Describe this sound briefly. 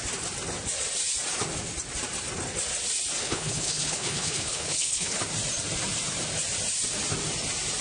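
Ten-head weighing and packing machine running, bagging fish bait.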